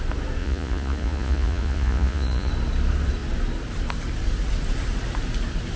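Road traffic on a jammed city street: a steady low rumble of vehicle engines, with a brief faint high tone about two and a half seconds in.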